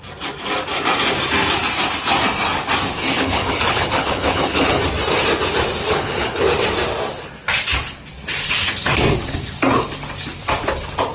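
Plastering rule dragged across wet plaster on a wall, a steady scraping as the fresh coat is levelled, followed by a few sharp knocks, the loudest about nine seconds in.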